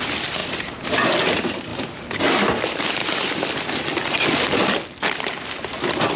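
Plastic trash bags and packaging rustling and crinkling as gloved hands dig through a dumpster, in several long bursts, with a sharp knock about two and a half seconds in.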